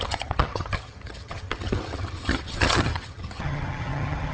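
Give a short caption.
Rustling fabric with irregular light knocks and clicks as items are packed into a canvas tote bag.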